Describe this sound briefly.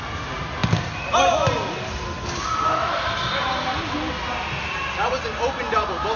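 Longsword fencing bout on a gym floor: footwork thuds and a few sharp impacts.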